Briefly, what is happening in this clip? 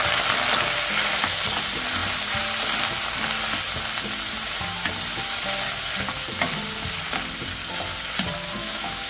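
Garlic scapes and dried shrimp stir-frying in a nonstick wok, with a wooden spatula stirring and a few sharp knocks against the pan.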